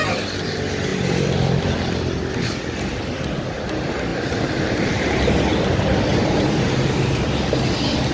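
Electric locomotive approaching slowly at the head of a train: a steady low hum and rumble, a little louder from about halfway through.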